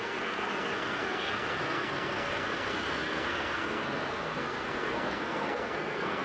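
Road traffic heard from a motorcycle crawling in dense traffic: a steady, unbroken mix of engine and road noise with no single sound standing out.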